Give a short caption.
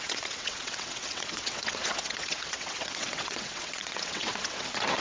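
Steady rain falling through woodland onto leaves, a dense stream of close drops.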